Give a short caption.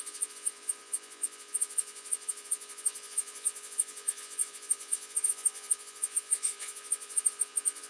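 LEGO Mindstorms NXT servo motors and gears of a SCARA robotic arm running as it plots a drawing, played back sped up: a dense, rapid ticking over a steady whine.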